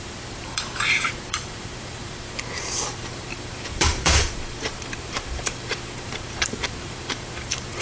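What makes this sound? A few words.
spoon and bowl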